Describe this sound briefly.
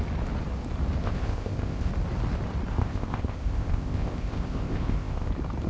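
Volcanic eruption rumbling steadily: a deep, even roar with faint scattered crackles, mixed with wind buffeting the microphone.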